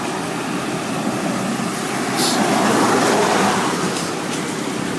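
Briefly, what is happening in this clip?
Steady hum of road traffic.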